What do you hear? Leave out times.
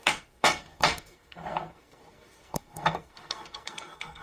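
Wooden boards and metal bar clamps handled on a workbench during a glue-up: a series of sharp wooden knocks and metallic clanks.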